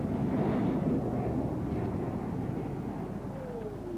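Steady jet aircraft rumble that slowly fades, with a whine falling in pitch beginning near the end.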